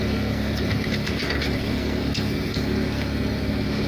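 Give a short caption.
Scattered metal clicks and clinks as a tricycle's rear wheel and its fittings are handled and fitted at the frame's rear dropout.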